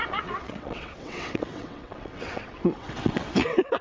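Wooden sledges sliding downhill on snow, their runners hissing over it in swells, with a high-pitched shriek of a voice at the start and short shouts and a few knocks near the end as a rider tumbles off into the snow.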